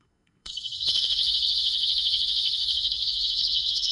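DefendMe handheld personal security alarm sounding after its half-circle pull piece is drawn from the base. It gives a very loud, high-pitched, rapidly warbling tone that starts about two-thirds of a second in and holds steady.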